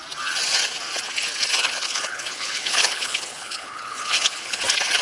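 Dry grass and leaves crunching and rustling: a dense crackle of many small sharp snaps, unbroken throughout.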